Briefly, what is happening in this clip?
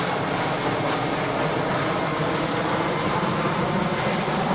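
An MV-22 Osprey tiltrotor flying low overhead, its rotors and turboshaft engines running.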